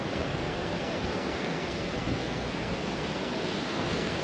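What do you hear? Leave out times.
Steady wind on the microphone: an even rushing noise, strongest low down, with no distinct events.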